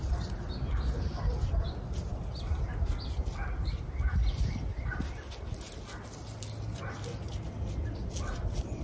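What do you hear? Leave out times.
Gloved hands working onion sets into damp garden soil: soft rustling and small clicks over a low rumble. Birds call now and then in the background.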